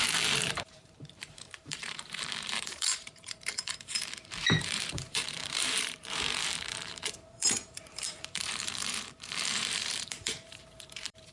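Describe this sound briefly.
Fingerboard tricks.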